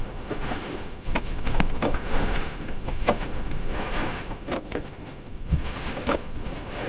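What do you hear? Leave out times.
Wind buffeting the microphone aboard a fishing boat on open water.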